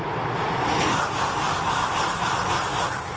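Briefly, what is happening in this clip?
A Shinkansen bullet train passing at speed.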